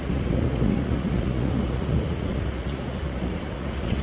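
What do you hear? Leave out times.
Wind buffeting a small action camera's microphone high up on a building's edge.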